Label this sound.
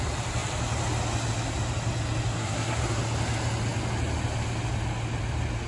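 boat engine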